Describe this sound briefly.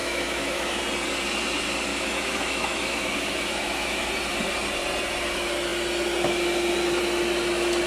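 Lydsto W2 robot vacuum running.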